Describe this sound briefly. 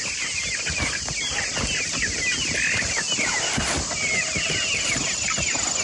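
Many birds chirping in quick, high, downward-sliding peeps, with scattered knocks and footsteps of people walking and handling a plastic bucket.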